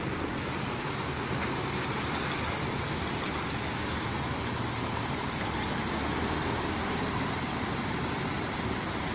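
Large coach bus engine running as the bus moves slowly across the yard, a steady low rumble.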